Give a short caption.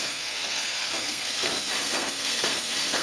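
Milking-parlour machinery.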